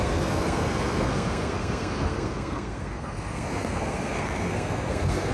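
Sea surf washing onto the shore, swelling and easing, with wind buffeting the microphone. There is one brief low thump near the end.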